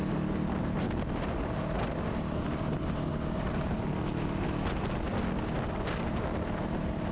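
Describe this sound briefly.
Honda Rebel 500's parallel-twin engine running through a TBR Comp S aftermarket exhaust while riding, its note rising and falling a few times, with heavy wind noise on the microphone.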